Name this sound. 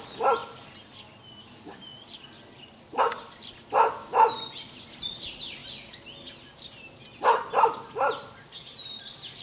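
dog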